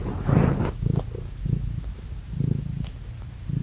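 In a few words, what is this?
cat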